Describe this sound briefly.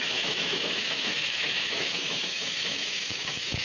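A whole pompano sizzling as it fries in a Happy Call double-sided pan: a steady, high frying hiss.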